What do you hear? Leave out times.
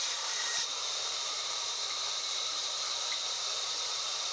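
Band sawmill blade ripping lengthwise through a mahogany log: a loud, steady, high hiss of the cut that runs without a break.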